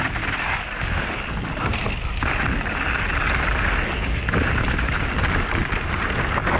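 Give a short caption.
Wind rushing over the microphone of a mountain bike's on-board camera as it rides fast downhill, with the tyres rumbling over dirt and gravel and short knocks and rattles of the bike over bumps.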